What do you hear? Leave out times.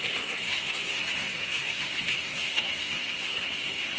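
Steady, loud machinery din, a high, even rushing noise, with a few sharp metallic clicks, as parts of a power loom are handled.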